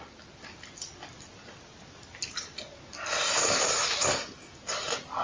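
Close-up mouth sounds of eating noodles: soft, faint chewing at first, then loud wet slurping and chewing from about three seconds in, with a second burst near the end.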